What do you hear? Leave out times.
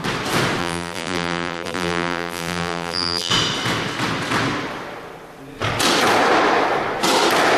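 Squash rally: the ball struck by rackets and smacking off the court walls in repeated sharp hits, with short squeaks of court shoes on the wooden floor.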